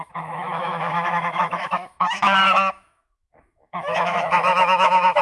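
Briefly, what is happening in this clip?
Domestic geese honking loudly in several long bouts of rapid calls, separated by short pauses.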